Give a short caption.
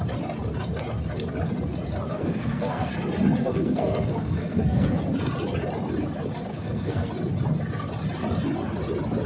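Heavy rain and rushing flood water heard from inside a car, over the steady running of a vehicle engine. Loudest in the first moment, as a motor scooter splashes past through the flood.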